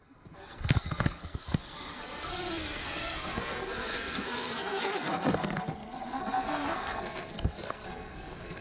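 Electric scale RC crawler's motor and geared drivetrain whining close by, its pitch rising and falling with the throttle as it crawls over rock, with a few sharp knocks about half a second in.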